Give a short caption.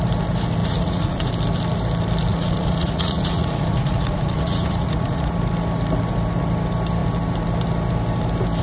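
Red curry paste frying in oil in a nonstick pan, sizzling and crackling steadily as a silicone spatula stirs and spreads it, over a steady low hum.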